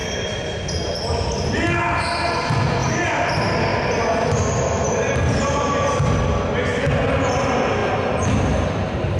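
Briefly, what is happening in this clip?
Basketball being dribbled on a wooden gym floor, its repeated bounces echoing in a large hall, mixed with players' and bench voices.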